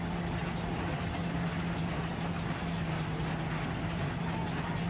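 Engine running at a steady, unchanging speed, working a stationary straw baler and threshing machinery, with a constant low hum over a dense mechanical clatter.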